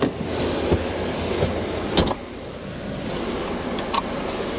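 Can-Am Defender Limited HD10 side-by-side running with a steady engine and driving noise. Several sharp knocks and clunks come through it, the loudest about two seconds in.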